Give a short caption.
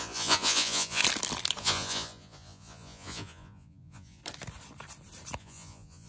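Foil wrapper of a Pokémon card booster pack being torn open and crinkled.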